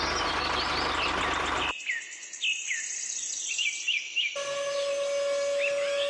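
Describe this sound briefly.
Birds chirping.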